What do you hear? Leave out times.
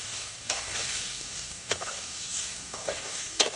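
Spice paste sizzling in a metal pan over a wood fire while a metal spatula stirs and scrapes it, with many short scraping clicks.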